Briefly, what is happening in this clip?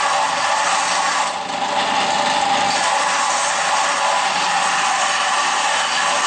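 Bench disc sander running with a damascus steel blade ground against its sanding disc: a steady grinding hiss over the motor's hum, shifting in strength several times.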